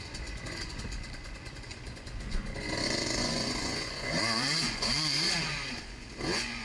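Off-road motorcycle engine revving up and down in several quick bursts from about halfway in, after a quieter stretch of engine running. This is a trail bike being throttled through a muddy, root-strewn gully.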